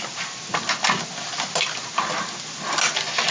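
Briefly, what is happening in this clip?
Plastic clicks and rattles from a Hot Wheels Blaster Rig toy truck being handled as its launch lane is switched: scattered light clicks.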